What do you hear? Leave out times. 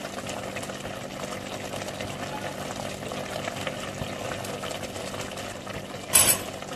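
Metal ladle stirring vegetables in a stainless steel pot, clinking and scraping against the pot's sides in short irregular strokes.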